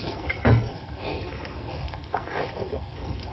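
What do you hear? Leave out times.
An outdoor fire burning with faint, scattered crackling.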